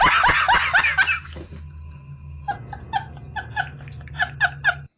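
A man laughing hard: a loud run of rapid laughs, then a quieter, evenly paced ha-ha-ha over a low hum, stopping about four and a half seconds in.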